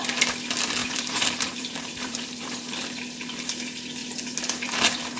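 Chicken pieces sizzling as they fry in a pot with onions and garlic: a steady hiss, with a low hum underneath. A sharp knock comes right at the start and another about five seconds in.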